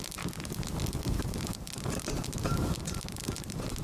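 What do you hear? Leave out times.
Open wood fire burning, crackling and popping quickly over a low rushing noise.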